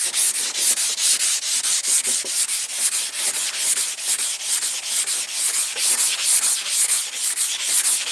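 Hand wet-sanding: a sanding block wrapped in wet 320-grit sandpaper is stroked back and forth over primed fiberglass in quick, even rubs of about four to five a second, stopping just before the end. This is block sanding to take off the guide coat and flatten the primer before base coat.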